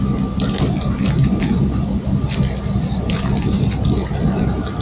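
Wood campfire crackling faintly: scattered sharp pops and clicks, with a few short high-pitched squeaks.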